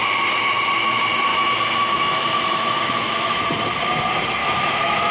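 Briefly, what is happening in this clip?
Nishitetsu Tenjin Ōmuta Line electric train moving at the platform: a motor whine made of several tones that slowly glide up and down in pitch, over the rumble of the wheels.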